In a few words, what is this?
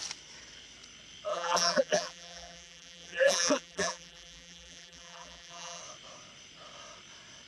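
cough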